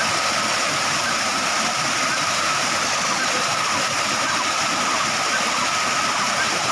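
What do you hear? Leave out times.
Water pouring over tiered travertine cascades into pools: a steady rush of falling water.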